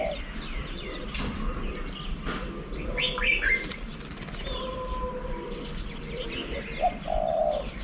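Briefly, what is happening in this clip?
Birds at a garden feeding table: many short chirps and calls from several small birds.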